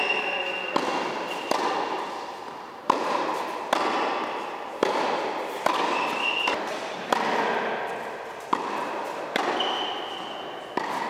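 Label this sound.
tennis racket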